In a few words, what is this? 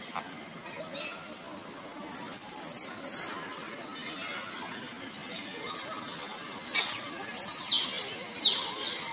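animal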